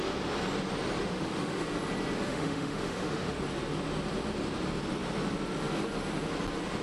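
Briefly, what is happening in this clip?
2011 Gillig Advantage transit bus running, heard from inside the passenger cabin: a steady drivetrain drone mixed with road noise.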